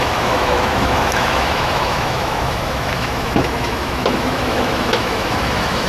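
Steady low outdoor background noise with three short sharp clicks, the loudest about three seconds in and the others about a second apart.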